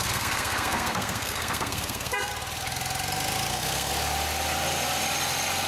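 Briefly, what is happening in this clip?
1977 BMW R80/7's air-cooled flat-twin boxer engine pulling a sidecar rig away.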